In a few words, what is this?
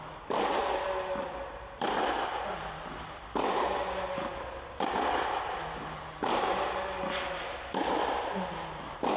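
tennis ball hit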